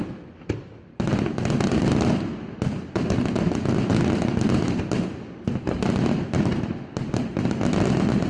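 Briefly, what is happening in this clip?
Fireworks display.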